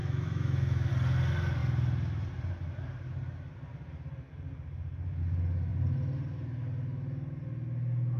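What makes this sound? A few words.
engine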